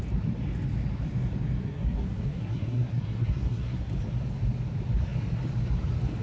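Steady low rumble of engine and tyre noise from a moving car, heard from inside the cabin.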